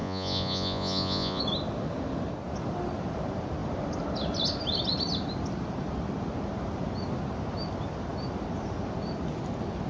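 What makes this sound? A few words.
songbird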